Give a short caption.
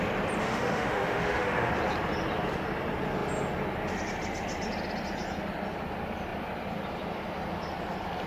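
Diesel locomotive working under power as it approaches with a passenger train.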